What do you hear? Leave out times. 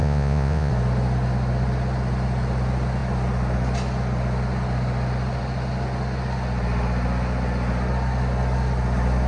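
Old crawler bulldozer's engine running steadily as the machine plows through deep snow, growing a little louder as it comes closer.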